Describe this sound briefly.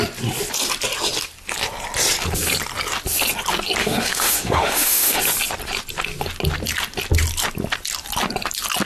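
Close-miked open-mouth chewing and lip smacking on baked chicken and couscous, a steady run of irregular short wet clicks and bites.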